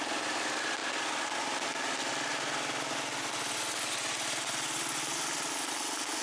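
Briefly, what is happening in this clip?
Light rain falling on a wet street, with motorbikes and a tuk-tuk passing on the wet road.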